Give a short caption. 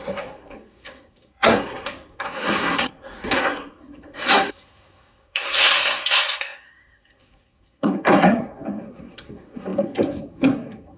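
Clunks, clicks and rattles of wood and metal as a workpiece is taken off a wood lathe and a four-jaw chuck is fitted onto the headstock spindle, coming in irregular bursts.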